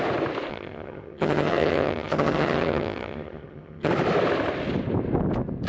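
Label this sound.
machine gun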